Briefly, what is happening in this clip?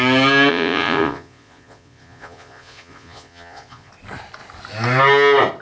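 Two calf moos.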